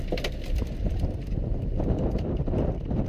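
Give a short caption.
Fishing boat at sea.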